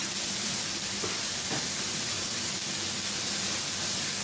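Smashed beef burger patties sizzling on a hot flat-top griddle: a steady hiss with a few small pops of fat.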